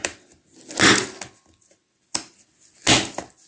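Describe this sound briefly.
Cardboard box and its packing tape being forced open with a small hard black object.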